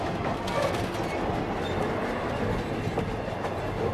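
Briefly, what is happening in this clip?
Railroad passenger coaches rolling past close by: a steady rumble with steel wheels clicking over the rails.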